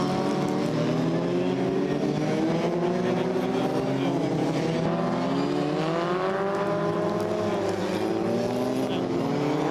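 Engines of several single-seater racing cars running hard as the cars pass. Overlapping engine notes climb in pitch and drop back, rising strongly about five and a half seconds in and again near the end.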